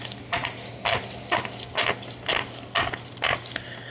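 Light handling clicks from a rotary tattoo pen machine being turned over in gloved hands, about two clicks a second, fairly evenly spaced.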